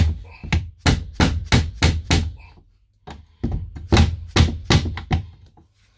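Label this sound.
hammer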